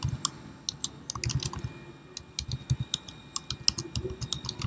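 Typing on a computer keyboard: a quick, uneven run of key clicks as text is entered.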